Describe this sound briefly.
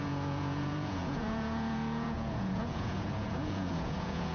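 Pre-1965 saloon race car's engine running hard on track, heard from inside the cockpit: the revs climb repeatedly and drop away sharply with gear changes and braking.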